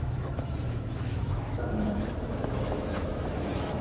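A steady, high-pitched insect trill, one unbroken tone, over a low rumble.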